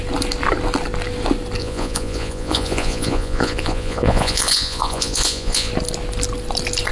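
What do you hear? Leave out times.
Shells of large tiger prawns cracking and crackling as they are pulled apart by hand.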